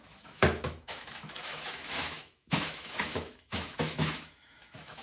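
A cardboard shoebox being handled and opened, with paper and tissue paper crinkling and rustling in irregular bursts. A sharp knock of cardboard, the loudest sound, comes about two-thirds of half a second in.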